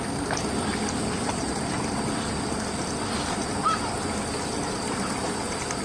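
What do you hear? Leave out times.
Stream water trickling steadily, with a few short sharp clicks.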